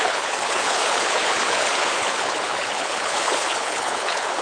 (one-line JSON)
{"title": "Russia, White Sea - White Sea, The Summer shore", "date": "2012-10-22 13:40:00", "description": "White Sea, The Summer shore: the noise of the White Sea.\nБелое море, Летний берег: шум моря.", "latitude": "64.62", "longitude": "39.35", "altitude": "1", "timezone": "Europe/Moscow"}